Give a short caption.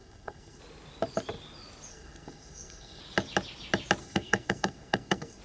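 Buttons on a variable frequency drive's keypad clicking as they are pressed to step up the parameter number. A few separate clicks come first.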